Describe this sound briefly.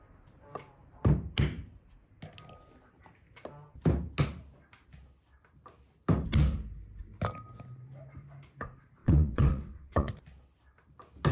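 Roasted chestnuts being dropped one or a few at a time into a glass bowl.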